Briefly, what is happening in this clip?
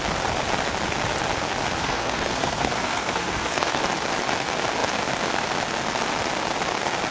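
Heavy rain falling, a steady, even hiss that never lets up.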